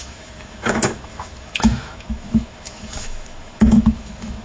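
Trading cards being handled and set down: scattered soft clicks and taps, with one sharper click and knock about four seconds in.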